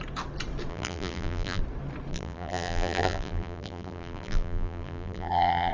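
Close-miked chewing with wet clicks and smacks as a person eats the soft toppings of an instant cup noodle. About two and a half seconds in comes a slurp as broth is drunk straight from the paper cup. Near the end there is a short vocal sound.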